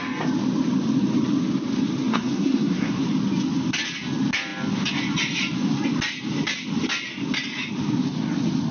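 Metal spatula and ladle clanging and scraping against a large steel wok while noodles are stir-fried, over a steady frying sizzle and burner noise. The strikes come thickest about halfway through.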